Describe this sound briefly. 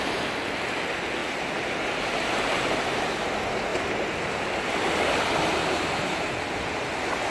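Small lake waves lapping and washing onto a pebble beach in a steady, surging hiss.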